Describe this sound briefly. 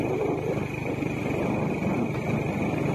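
Motorcycle engine running steadily while under way, with continuous road noise.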